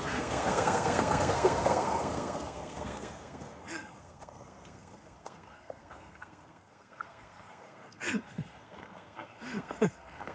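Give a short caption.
Electric golf cart doing donuts on loose gravel.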